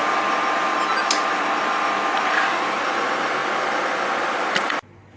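A kitchen appliance's fan running steadily with a faint thin whine, and a single light click about a second in. The sound cuts off suddenly near the end.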